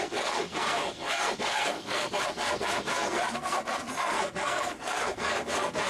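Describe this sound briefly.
A sponge scrubbing wet paint back and forth across a white painting surface in quick, rhythmic rubbing strokes.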